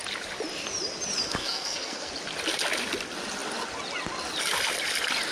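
Shallow creek water running steadily over rocks, with a couple of small clicks and a few faint high chirps about half a second in.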